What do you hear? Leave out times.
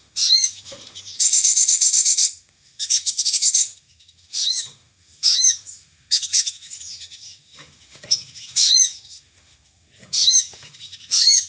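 Male sunbird singing.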